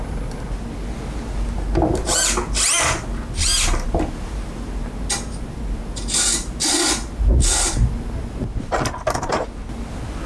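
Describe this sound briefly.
Blue micro hobby servo whirring in several short bursts as its gear motor drives the horn.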